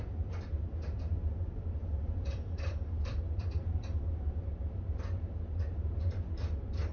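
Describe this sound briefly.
Irregular light clicks and clinks of dumbbells being picked up and handled, some in quick pairs, over a low steady hum.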